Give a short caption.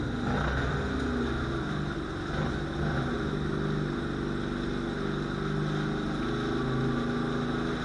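ATV engine running at low speed, its pitch rising and falling with the throttle, inside a concrete culvert. A few sharp knocks come through.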